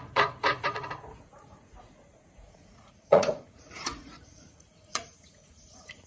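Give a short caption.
Metal cooking pots, a lid and a spoon clinking and knocking now and then.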